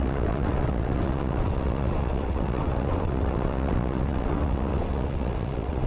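Steady rush of wind on the microphone of a camera riding on a moving e-bike, with road noise, even and unbroken with no distinct motor whine.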